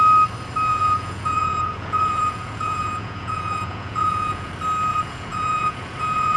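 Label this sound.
reversing alarm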